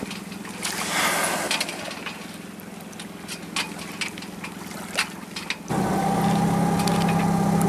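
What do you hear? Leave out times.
A boat engine running steadily, with water splashing and slapping against the hull.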